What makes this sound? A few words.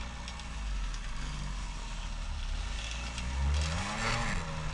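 motorcycle engine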